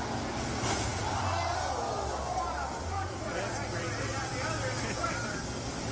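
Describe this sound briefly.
Large combine harvesters' engines running and revving during a demolition derby, with a crowd shouting and cheering over them.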